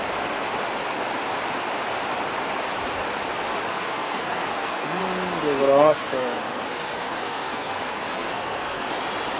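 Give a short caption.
Mountain stream running steadily over rocks.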